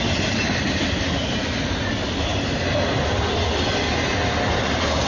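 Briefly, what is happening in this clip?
Norfolk Southern double-stack intermodal freight train passing at speed close by.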